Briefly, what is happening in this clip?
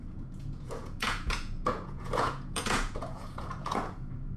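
Hands handling trading-card boxes and packaging on a glass counter: a string of sharp knocks and clicks, with short spells of tearing and crinkling.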